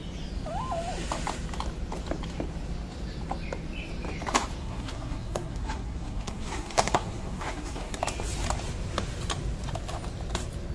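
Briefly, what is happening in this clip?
A tiny kitten mewing a few short, thin mews.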